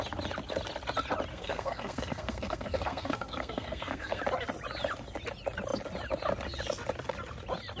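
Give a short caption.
A flock of chickens and young chicks clucking and calling continuously as they feed, a busy stream of short calls.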